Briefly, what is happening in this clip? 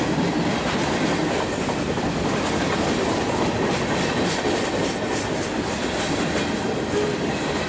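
A freight train's covered hopper cars rolling past close by: a steady, loud rumble of steel wheels on rail, with clickety-clack as the wheels cross rail joints.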